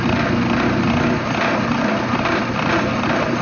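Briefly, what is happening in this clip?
Drill press running as a twist bit drills out the base of a brass 30-06 rifle casing held in a vise.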